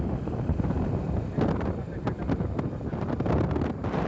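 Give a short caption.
Wind buffeting the microphone of a phone carried on a moving motorcycle, in irregular gusts over engine and road noise.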